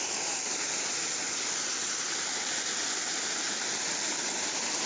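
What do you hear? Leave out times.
Ornamental fountain: water pouring in sheets from large funnel-shaped bowls and splashing into the pool below, a steady even rush.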